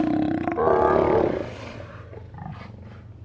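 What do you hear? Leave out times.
Steller sea lions roaring.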